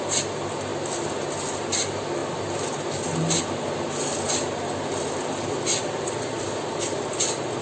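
Fine sev being sprinkled by hand onto dahi puri: soft, dry rustles and a few faint ticks, about one every second and a half, over a steady background hum.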